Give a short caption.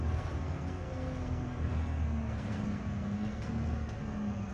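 Alexander Dennis Enviro200 bus's diesel engine heard from inside the saloon.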